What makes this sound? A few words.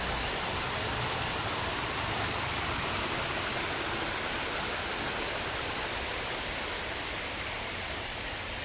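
running water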